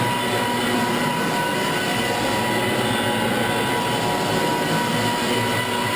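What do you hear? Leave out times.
Knocking and clatter as a fresh 100-grit sanding sheet is fitted and clamped onto a drum floor sander.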